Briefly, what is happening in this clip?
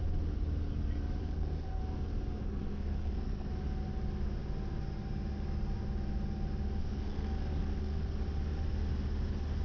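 Off-road 4x4 driving at a steady pace on firm beach sand, heard from inside the cabin: a continuous low engine and road drone with a faint whine that drifts slightly in pitch.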